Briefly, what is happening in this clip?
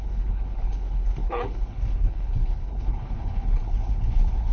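Mahindra Scorpio-N heard from inside the cabin while driving, a steady low engine and road rumble.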